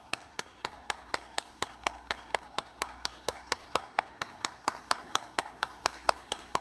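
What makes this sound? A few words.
clapping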